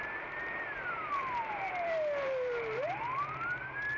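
Police car siren on a slow wail: the pitch falls steadily for about two seconds, then sweeps back up near the end, over the steady noise of the moving car.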